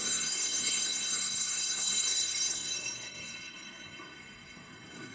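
Altar bells rung at the elevation of the chalice after the consecration: a cluster of small bells ringing for about three seconds, then fading out.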